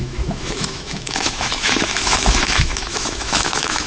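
Plastic packaging of a pack of black plastic seedling grow bags crinkling as it is torn open by hand. It is quiet at first, then the crinkling starts about a second in and grows busier.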